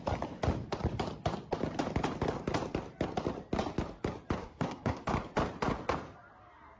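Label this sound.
bangs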